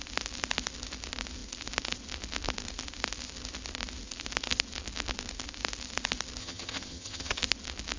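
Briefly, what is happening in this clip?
Steady crackling static: a hiss full of irregular clicks, with a low hum underneath.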